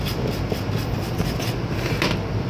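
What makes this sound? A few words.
toothbrush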